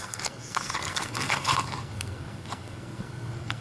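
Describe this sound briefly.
Thin plastic packaging and card being handled, with the crinkle and rustle of a clear plastic sleeve as a pen is taken out of it. The crackles come in short, irregular bunches.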